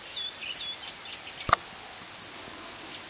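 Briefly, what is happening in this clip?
Natural bush ambience. A steady high insect drone runs throughout, and a bird repeats a short phrase of quick descending notes several times.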